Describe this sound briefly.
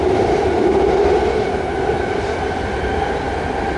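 A BART train running, heard from inside the passenger car.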